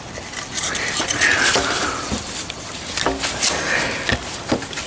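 Metal exhaust expansion chamber being handled and fitted against a dirt bike's frame: irregular light metal knocks, clicks and scrapes, with a few sharper taps in the second half.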